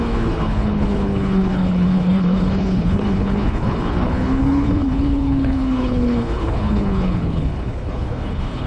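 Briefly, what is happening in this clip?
BMW motorcycle engine running in city traffic.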